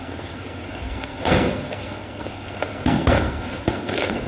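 Punches in MMA gloves slapping onto focus mitts during pad work, with a short echo after each hit. There is a single punch about one and a half seconds in, then a quick combination of several hits near the end.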